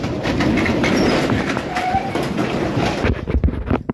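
Sectional garage door rolling open, its rollers rattling in the tracks, followed by a few sharp knocks near the end.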